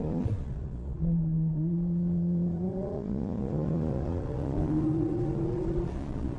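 Toyota Soarer engine accelerating through the gears, heard from inside the cabin. The pitch climbs, drops with a gear change about half a second in, rises steadily through a long pull, then falls away near the end as the throttle comes off.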